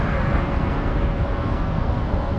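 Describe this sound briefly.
City street traffic noise: a steady rumble of cars on the road.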